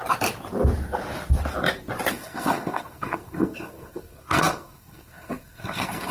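Handling and opening of a cardboard toy box with a plastic window: rustling, tapping and crinkling, with two soft thumps early and one louder, sharper scrape about four seconds in.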